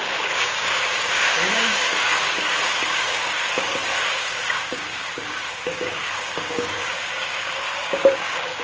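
Ketchup sizzling in hot ghee in a karahi, stirred and scraped with a wooden spatula. The spatula clacks against the pan in the second half, once more sharply about three quarters of the way through.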